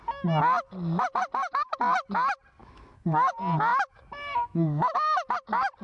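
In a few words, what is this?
goose call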